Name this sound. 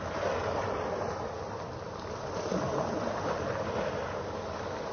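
waves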